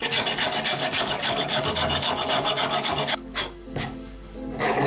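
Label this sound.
rasp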